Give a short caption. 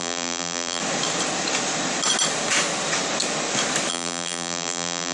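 Eating sounds from hand-eating off a plate.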